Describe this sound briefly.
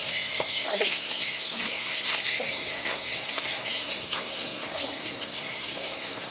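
A dense, high-pitched chirping chorus of insects and birds, going on steadily throughout.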